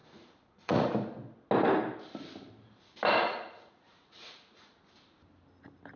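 Earthenware dishes set down on a wooden table: three loud knocks, each with a short ringing fade. A couple of faint clicks of fingers on the clay spice pots near the end.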